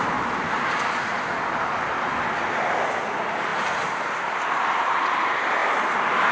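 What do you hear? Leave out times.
Road traffic on a bridge: a steady rushing of passing cars' tyres that swells and eases without a break.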